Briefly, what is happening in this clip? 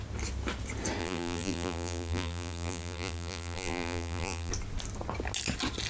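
Close-miked eating: biting into and chewing a vada pav, a fried potato fritter in a soft bun, with many irregular crunches and chews and a few louder bites.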